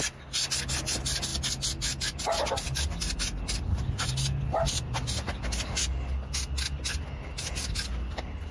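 Aerosol can of black spray paint being sprayed in many quick short bursts, each a brief hiss, growing sparser near the end.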